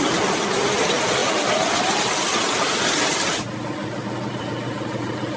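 Washing-machine drum spinning: a loud, even rushing with a faint rising whine. About three and a half seconds in, it changes abruptly to a steady, low motor hum.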